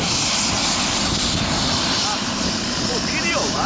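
Helicopter running on the ground: a loud, steady rotor and engine noise.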